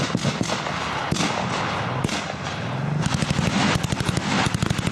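Blank gunfire: a few scattered single rifle shots, then from about three seconds in, several short rapid bursts of machine-gun fire.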